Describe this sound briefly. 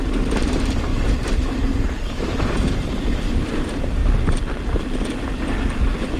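Ibis Ripmo mountain bike descending a bumpy, loose dirt singletrack: tyres rumbling over the dirt with a steady low rush, and many quick rattles and clacks from the bike over the bumps.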